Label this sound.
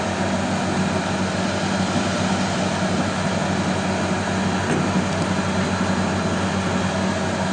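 washing machine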